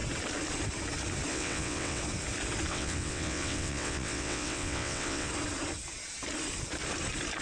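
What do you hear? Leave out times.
Wind rushing over the camera microphone and a hardtail mountain bike's tyres rolling fast over loose dirt and gravel on a downhill descent. The noise is continuous.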